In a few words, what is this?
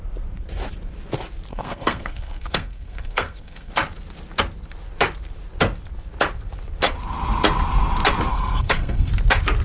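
clicks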